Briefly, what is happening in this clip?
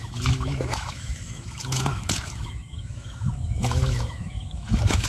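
Splashing and sloshing in shallow muddy water as a large fish is grabbed by hand and struggles, with a run of sharp wet slaps.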